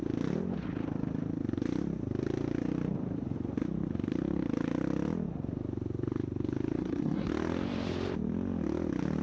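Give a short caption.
Dirt bike engine under way on a cross-country trail, its pitch rising and falling over and over as the throttle is opened and closed. A few short knocks and rattles come from the bike over the rough ground.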